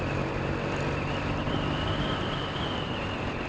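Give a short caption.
Motorcycle riding along at a steady road speed, heard from a helmet-mounted camera: a continuous engine drone under rushing wind noise, its pitch rising and falling gently with the throttle.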